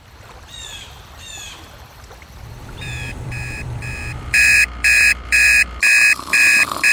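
Alarm beeping steadily at about two beeps a second, soft at first from about two and a half seconds in and loud from about four and a half seconds in, as a wake-up alarm going off beside a sleeping woman. Before it, a bird gives two short falling chirps.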